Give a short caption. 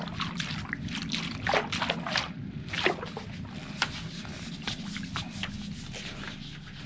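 Hands squeezing and rubbing bear-shaped rubber balloons: many short fingernail clicks and rubbery squeaks with a squishy sloshing, over a steady low hum.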